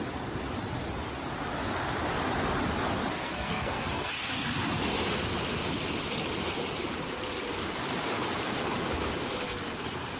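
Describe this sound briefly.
Sea waves washing against the shore, with wind on the microphone.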